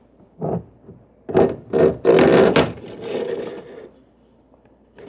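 Plush toys being handled: a few short rubbing scrapes, then a louder, longer scrape about one and a half to two and a half seconds in that fades away.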